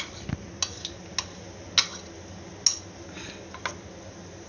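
Metal spoon clinking against a steel bowl while scooping pakora batter: about seven irregular sharp clinks, the loudest about two seconds in.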